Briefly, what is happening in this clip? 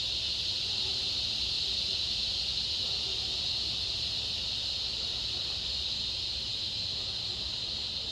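A chorus of cicadas buzzing.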